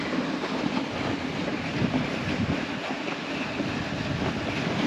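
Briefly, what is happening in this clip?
Sledge runners sliding over snow as the sledge is pulled along, a steady scraping noise.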